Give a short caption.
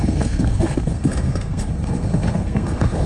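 Donkey hooves stepping on dry dirt.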